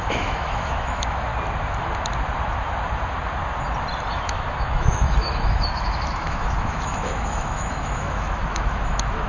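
Wind rumbling on the microphone, uneven and low, with a few faint high chirps.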